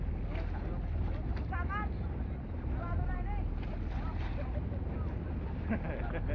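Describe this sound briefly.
Wind buffeting the microphone over choppy sea water around an outrigger boat, with many voices calling and shouting across the water throughout and a few sharp knocks.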